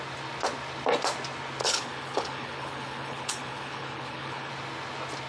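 A series of short, sharp clicks and taps as small hard model parts and tools are handled, bunched together around a half to two seconds in, with a couple of single ticks later, over a steady low hum.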